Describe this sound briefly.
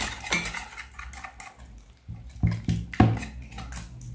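Wire whisk clicking and scraping against a plastic mixing bowl while beating a batter.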